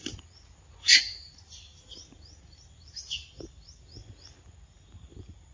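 Forest birds chirping: a run of short, quick falling chirps over a steady high insect drone. About half a second in comes one brief, louder rasp, with a smaller one in the middle, and a few soft clicks near the start.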